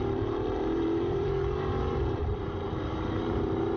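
A vehicle engine held at high revs: its pitch climbs slowly over the first two seconds, then holds steady, over a rough low rumble.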